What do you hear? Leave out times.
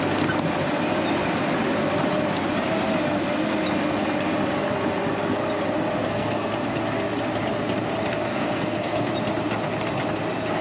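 Case 1650M WT crawler dozer working under load, its diesel engine running steadily while the steel tracks clatter as the blade pushes rock and dirt.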